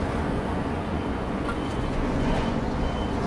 highway, Traffic sound
Zoom H2n MS+XY
Linkou District, 西部濱海公路6000號